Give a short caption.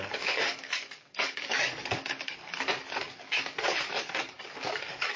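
Long latex modelling balloons being twisted and wrapped by hand, with continuous rubbery squeaking and crackling as the inflated latex rubs and twists against itself.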